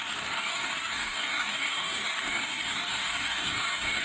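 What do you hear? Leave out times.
Steady, loud hiss of steam escaping from a steam locomotive.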